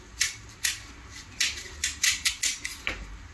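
Kitchen knife cutting through a raw sweet potato held in the hand: a run of about eight short, crisp clicks as the blade snaps through the firm flesh, several close together, stopping about three seconds in.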